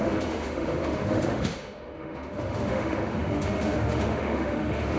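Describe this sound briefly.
Homemade mortar mixer running empty.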